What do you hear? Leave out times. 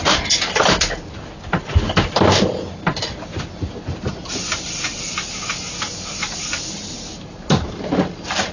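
Household items being handled on a granite kitchen counter: scattered light knocks, clinks and rustles as things are picked up, set down and dropped into a plastic trash bag.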